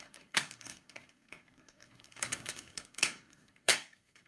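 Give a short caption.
Plastic snap clips of an HP 15-F039WM laptop's screen bezel clicking into place as the bezel is pressed on around the screen's edges.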